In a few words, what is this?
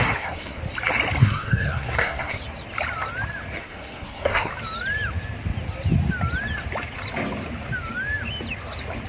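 wading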